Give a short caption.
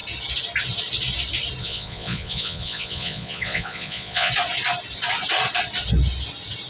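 Tap water running into a stainless steel sink while pieces of meat are rinsed by hand in a mesh strainer.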